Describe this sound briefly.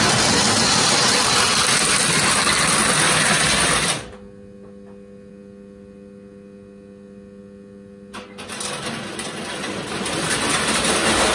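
Lionel O gauge electric toy train running on tinplate track, its motor whirring and wheels clattering.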